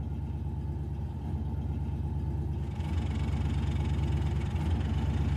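An engine idling: a steady low rumble with a fast, even pulse that cuts in abruptly out of silence and grows a little louder about two and a half seconds in.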